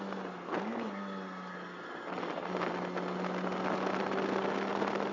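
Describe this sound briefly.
1973 Datsun 240Z race car's straight-six engine pulling under racing load, heard from inside the cabin.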